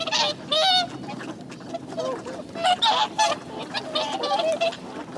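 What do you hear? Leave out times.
A flock of whooper swans honking.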